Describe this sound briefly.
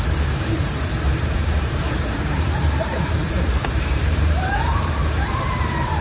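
Steady, high-pitched drone of summer cicadas over a low outdoor rumble.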